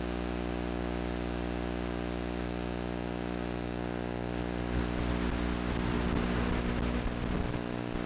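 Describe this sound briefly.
Steady drone of an idling engine.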